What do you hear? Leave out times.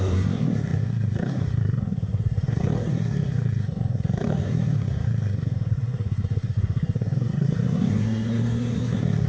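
Honda Click 125i scooter's single-cylinder engine running through a Yoshimura Tri-Cone exhaust, idling.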